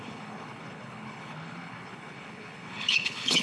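Mostly quiet, then near the end a short burst of squeaks and thumps: a person sliding down a plastic playground slide, clothes and shoes rubbing and knocking on the plastic as he reaches the bottom.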